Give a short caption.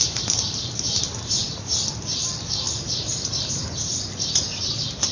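Cumin seeds, bay leaf and dried red chillies sizzling and crackling in hot oil in a steel kadhai, the seeds spluttering and popping.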